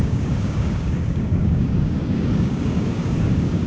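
Wind buffeting the microphone in a steady low rumble, over the wash of the sea.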